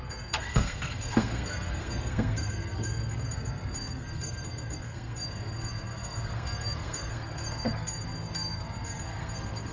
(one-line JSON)
{"title": "Clifton, Louisville, KY, USA - Ringing (Michael)", "date": "2013-11-19 16:00:00", "description": "A man (Michael) ringing a bell and talking to people at the entrance of a supermarket amid shopping carts and cars.\nRecorded on a Zoom H4n.", "latitude": "38.26", "longitude": "-85.70", "altitude": "142", "timezone": "America/Kentucky/Louisville"}